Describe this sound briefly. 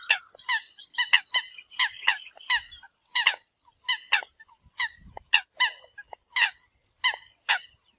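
Eurasian coots giving their flock call.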